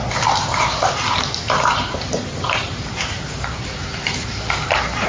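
Siberian husky eating watermelon flesh out of a half rind: irregular wet smacks of licking and chewing, a few each second.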